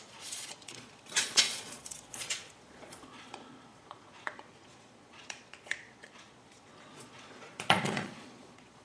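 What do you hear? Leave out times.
A Kinder Surprise chocolate egg being opened by hand: scattered small crackles, clicks and taps as the chocolate shell is broken apart and the yellow plastic capsule taken out.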